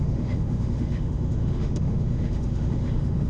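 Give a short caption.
2017 Evinrude E-TEC 90 hp outboard idling steadily, a low even hum under wind and water noise.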